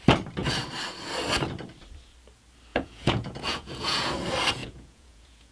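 Metal bench plane with a notched blade cutting along a softwood board: three rough strokes of about a second each, the first two each begun by a sharp knock.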